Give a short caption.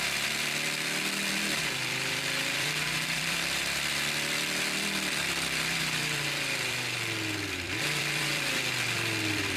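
Scale LEGO model of a Honda B18C four-cylinder engine, turned by an electric motor, its diecast metal pistons clattering up and down to mimic an engine's exhaust note. It is revved several times by varying the motor's voltage, the clatter speeding up and slowing down.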